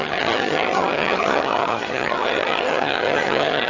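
Crowd chatter: many guests talking at once at their tables, an even hum of overlapping conversation with no single voice standing out.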